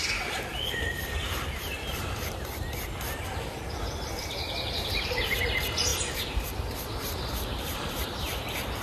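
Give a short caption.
Small birds chirping.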